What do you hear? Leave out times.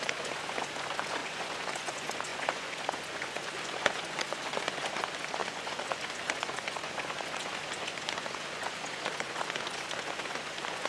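Steady rain falling on paving and leaves, with many sharp, close drips.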